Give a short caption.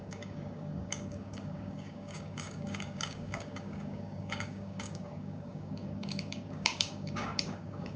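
Small tool clicking and scraping on the screws of a black metal laser-module housing as they are worked loose, in irregular light clicks with a few sharper ones. The screws are turning stiffly.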